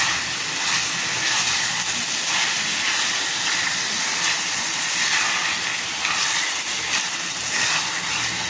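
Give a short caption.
Masala sizzling and hissing in an aluminium pot as it is stirred.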